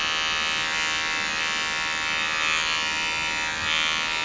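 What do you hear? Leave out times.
Small cordless electric pet clipper running steadily while trimming a puppy's paw and belly fur.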